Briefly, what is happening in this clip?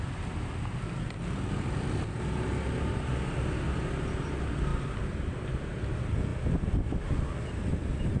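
Motorcycle ride heard from the rider's own bike: a steady low rumble of engine and wind on the microphone, with other scooters running close by.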